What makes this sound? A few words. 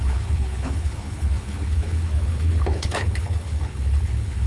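rooster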